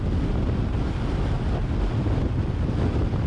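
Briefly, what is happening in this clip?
Steady low wind rumble buffeting the microphone of a moving car, mixed with road noise.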